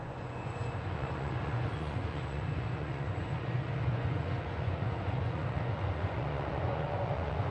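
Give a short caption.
Diesel freight locomotives running under load.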